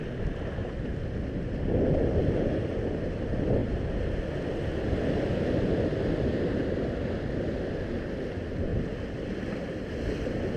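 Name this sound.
surf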